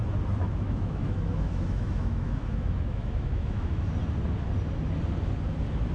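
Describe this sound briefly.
Street ambience: steady traffic noise under a heavy low rumble.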